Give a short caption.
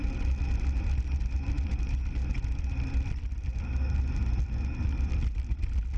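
Steady, loud low rumble of wind buffeting a bicycle-mounted action camera's microphone, mixed with the hiss of tyres rolling over rough asphalt.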